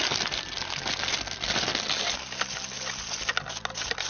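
Clear plastic wrapping crinkling and crackling as it is handled and pulled off a pack of plastic capsule-toy capsules, a dense run of crackles and small clicks throughout.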